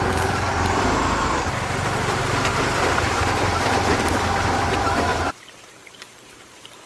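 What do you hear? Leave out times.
Small motor scooter engines running as two scooters ride through standing water on a muddy road.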